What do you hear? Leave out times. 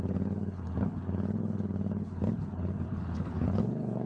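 Yamaha MT-07 parallel-twin engine running at low revs in traffic, with wind buffeting the helmet-mounted microphone.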